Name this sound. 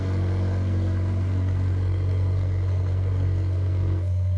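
car engine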